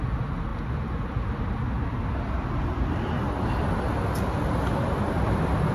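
Steady low rumble of background noise with no clear pitch, and two faint clicks about halfway through.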